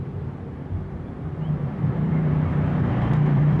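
Low, steady rumble of a vehicle engine, growing louder over the last two seconds.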